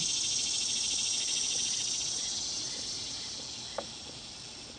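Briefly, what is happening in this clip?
A steady, high-pitched, insect-like chirring in the background, slowly fading, with a few light clicks as plastic fuel injectors and an injector cap are handled on a rubber mat.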